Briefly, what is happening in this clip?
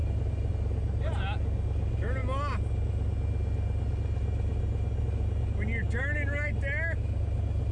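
Jeep engines running with a steady low rumble.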